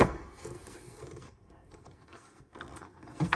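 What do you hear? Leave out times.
Small metal tools and parts being handled.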